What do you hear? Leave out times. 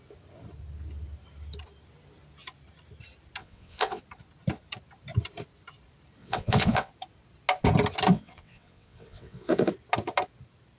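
Doors of a 1:18 scale model Range Rover being swung open and shut by hand: a scattered run of small clicks and clacks at the hinges and door edges, irregularly spaced.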